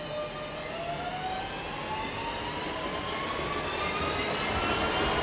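Class 440 electric multiple unit pulling away and accelerating. Its electric traction drive gives a whine of several tones that starts rising steadily in pitch about a second in, while the train grows louder.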